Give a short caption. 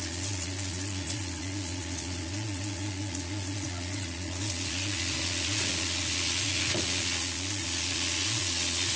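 Food sizzling in a non-stick frying pan over a gas flame as it is stirred with a spatula, with a few sharp knocks of the spatula against the pan.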